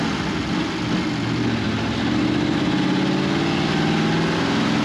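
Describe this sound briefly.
Ford 59AB flathead V8 running through open straight pipes, heard from inside the cab as the car pulls away. The engine note climbs in gear, drops as he shifts, climbs again.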